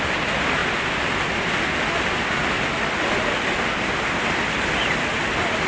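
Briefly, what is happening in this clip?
Steady rush of the Beas River's white-water rapids.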